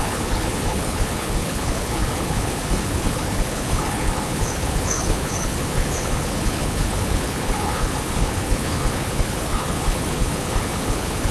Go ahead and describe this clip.
Soundscapes > Nature
20250910 11h59 Gergueil North water spot (Q4)
Subject : Ambience recording from a water source in a northern field at Gergueil. Date YMD : 2025 September 10 starting 11h59 Location : Gergueil 21410 Bourgogne-Franche-Comte Côte-d'Or France Hardware : Zoom H2n XY mode. Weather : Processing : Trimmed and normalised in Audacity. Notes : 18min25 water drop sound, similar at 21h50 at 27min too 37min20. 27min11 wood/movement sound.